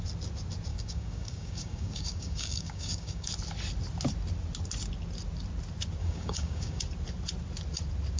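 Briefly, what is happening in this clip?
A fine-toothed comb scratching through the hair and across the scalp to loosen dandruff flakes, close to the microphone.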